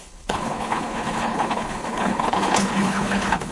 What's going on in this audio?
Inkjet printer: Print multiple pages.